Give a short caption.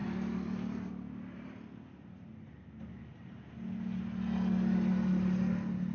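Motor vehicles passing close by on a road: two swells of engine hum and tyre hiss.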